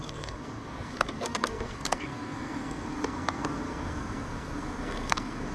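Scattered light clicks and taps from handling a radio-control transmitter and working its switches, over a steady low background rumble.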